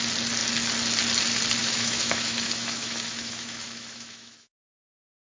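Cornmeal-coated panfish fillets sizzling in butter in a cast-iron skillet, a steady hiss with a faint low hum under it. The sizzle fades and stops short a little before four and a half seconds in.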